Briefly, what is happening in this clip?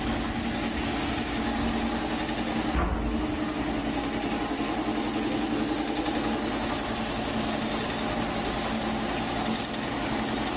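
Air compressor running steadily with the hiss of an air spray gun spraying clear coat.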